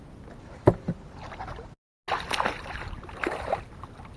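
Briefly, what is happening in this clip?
A hooked bass thrashing and splashing at the surface beside the boat, in two spells of splashing.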